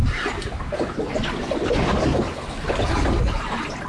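Water lapping and washing against the hull of a small boat drifting at sea, a low, steady wash.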